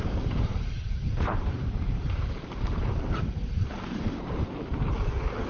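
Wind buffeting the microphone and tyre rumble as a Specialized Turbo Levo e-mountain bike rides fast down a dirt trail, with a couple of sharp knocks and clatter from the bike going over bumps.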